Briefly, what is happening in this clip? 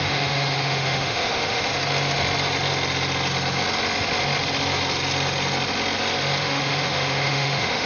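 An engine idling steadily on the fishing boat.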